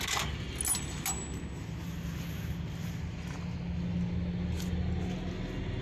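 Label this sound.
metal clinks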